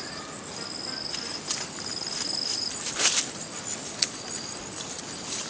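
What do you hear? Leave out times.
Insects droning in high, thin, steady tones, with scattered footsteps and rustles of someone walking a forest path.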